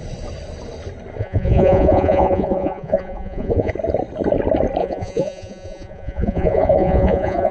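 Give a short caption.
A scuba diver breathing through a regulator underwater: a short hiss on each inhalation.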